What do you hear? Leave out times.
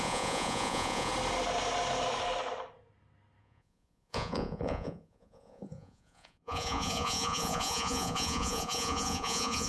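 A milling machine running steadily with a held tone.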